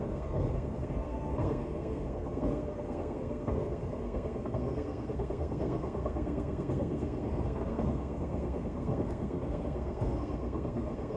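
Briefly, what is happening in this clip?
KiHa 185 series diesel train under way: a steady rumble of the diesel engine and the wheels running on the rails.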